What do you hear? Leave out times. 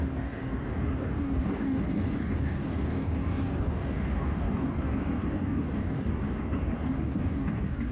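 Autorack freight cars of a long manifest train rolling past, their steel wheels on the rails making a loud, steady rumble.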